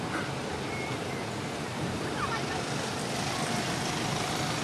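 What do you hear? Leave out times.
Steady rushing outdoor background noise, with faint voices now and then.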